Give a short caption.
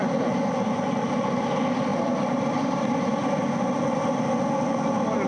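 Oil burner firing hard through a red-hot steel pipe, giving a steady rushing noise with a steady hum underneath.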